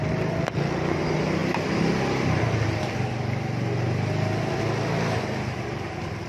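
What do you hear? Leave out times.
A small engine running steadily at low speed, with inline skate wheels rolling over rough asphalt and a few sharp clicks.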